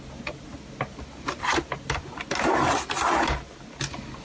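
Paper trimmer's scoring blade drawn along its track, pressing a score line into cardstock: a scraping slide lasting about a second, a little past halfway, after a few light clicks and taps as the card is set in place.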